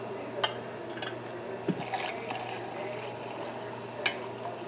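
Fresh-brewed coffee poured from a glass carafe into a ceramic mug, a steady trickle of liquid filling the cup, with a few sharp light clicks.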